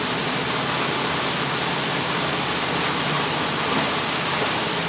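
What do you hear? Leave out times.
Heavy rain on a car, heard from inside the cabin, mixed with tyres running through standing floodwater: a steady rushing hiss.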